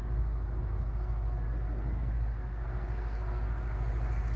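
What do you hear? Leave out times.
Porsche Panamera 4S engine and exhaust as the car rolls slowly ahead.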